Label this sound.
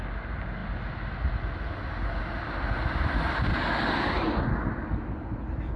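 train horn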